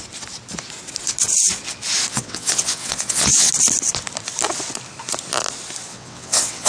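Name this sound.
microphone crackle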